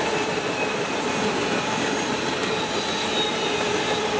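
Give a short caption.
Freight train of covered hopper cars rolling past close by, steel wheels running on the rails with steady high squealing tones.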